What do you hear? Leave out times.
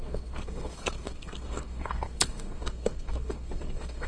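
Close-miked eating: chewing of soft rice cakes and crunching of kimchi, with many small mouth clicks and the spoon scraping the bowl.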